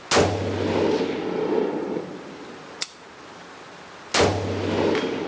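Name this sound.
rifle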